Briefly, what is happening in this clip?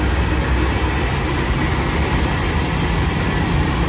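Steady low rumble of a gas burner under a large wok of deep-frying oil.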